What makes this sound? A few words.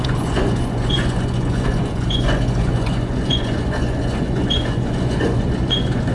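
metronome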